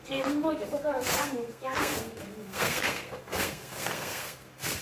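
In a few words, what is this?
broom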